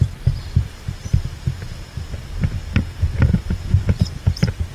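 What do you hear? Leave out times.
Axial AX10 RC rock crawler clambering over sandstone blocks: irregular knocks and scrabbling of its tires and chassis against the rock over a low, uneven rumble, with a faint high whine coming and going.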